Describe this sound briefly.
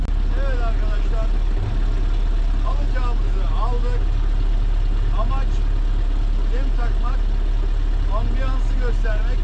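Small wooden fishing boat's inboard engine idling with a steady low hum, with scattered short gliding calls over it.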